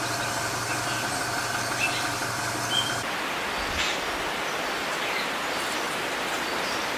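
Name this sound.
bird chirps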